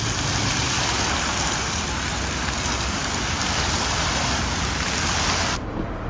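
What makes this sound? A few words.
fountain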